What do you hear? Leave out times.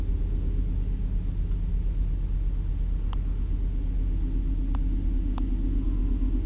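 A low steady rumble.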